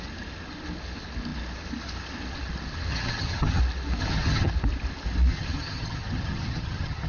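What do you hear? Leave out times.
Water rushing and gurgling along a Hobie 16 catamaran's hull under sail, with wind gusting on the microphone.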